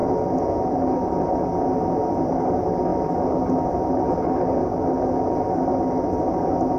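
Star 9200 mini lightbar's rotator running, a steady motor whir and hum as its lamps and mirror turn.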